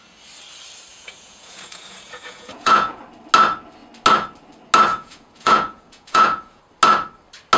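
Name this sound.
anvil hammering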